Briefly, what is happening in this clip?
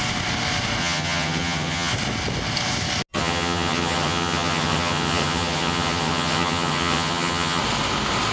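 Combine harvester running as it harvests grain: a steady drone of engine and threshing machinery.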